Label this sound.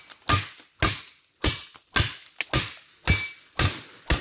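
chopping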